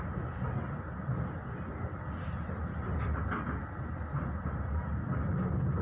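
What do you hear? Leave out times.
Inside a moving passenger train coach: the steady low rumble of the wheels running on the rails, swelling and easing, with scattered clicks from rail joints and points.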